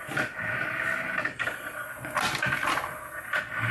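Sony TC-C5 five-cassette changer deck's mechanism cycling to swap cassettes: several sharp clicks and clunks with a faint motor whir between them. The mechanism is working properly after repair.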